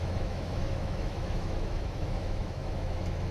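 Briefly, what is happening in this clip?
Truck engine running steadily with a heavy low rumble and road noise, heard from inside the cab while driving over a rough dirt road.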